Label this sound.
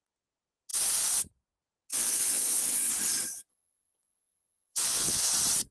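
compressed air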